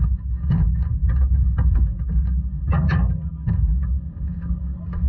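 Irregular clicks and knocks of the driver moving about in the cockpit of the parked quarter midget race car, close to the car-mounted camera, over a steady low rumble.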